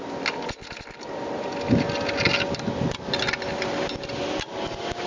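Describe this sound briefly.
Ratchet wrench clicking in quick runs of rapid clicks as a socket turns out the 3/8-inch bolts holding the exhaust manifold to a small engine's cylinder head.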